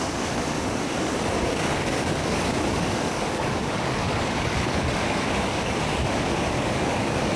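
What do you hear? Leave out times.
Ocean surf: a continuous rush of waves breaking and washing in, swelling and easing.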